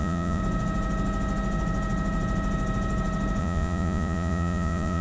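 Helicopter in flight heard from inside the cabin: a loud, steady drone of rotor and engine with a constant high whine over it.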